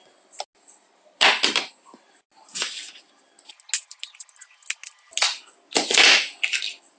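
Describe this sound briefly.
Impact driver parts being handled on a workbench: a dozen or so irregular sharp clicks and clacks.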